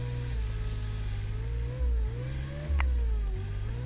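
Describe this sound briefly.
Mustang compact wheel loader's diesel engine running while it works, its pitch dipping and recovering again and again as the loader drives and its bucket takes load in a pile of cut grass.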